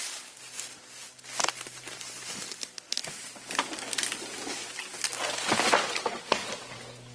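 Dry brush and reeds rustling and crunching underfoot and by hand, with several sharp snaps of dead branches breaking.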